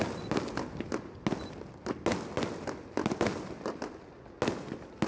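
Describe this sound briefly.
Fireworks show.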